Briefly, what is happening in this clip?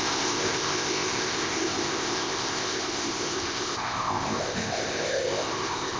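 Hand-held hair dryer running steadily, blow-drying hair.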